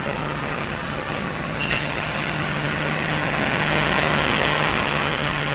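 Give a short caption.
Street traffic noise.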